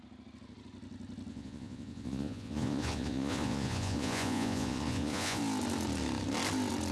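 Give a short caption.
Honda X-ADV 750's parallel-twin engine starting through an Akrapovic exhaust with headers and no catalytic converter.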